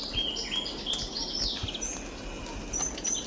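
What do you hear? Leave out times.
Small songbirds calling and twittering: many short, high chirps and trills, some overlapping.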